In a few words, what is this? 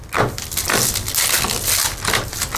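card wrapper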